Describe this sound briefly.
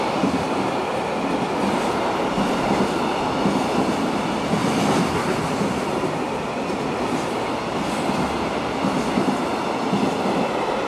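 Freight train hauled by a JR Freight EF210 electric locomotive passing through at speed, its wheels clattering over the rail joints in repeated clicks.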